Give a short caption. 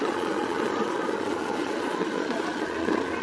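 A motor engine running steadily, with indistinct voices underneath.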